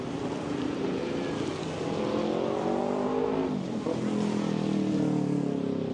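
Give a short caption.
Street traffic: the engines of motor vehicles passing close by, their pitch rising and falling as they speed up and slow down, over a steady hiss.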